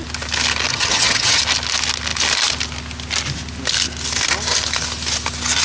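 Aluminium foil crinkling and rustling in irregular crackly bursts as a crumpled foil packet is unwrapped by hand, loudest a little under two and a half seconds in.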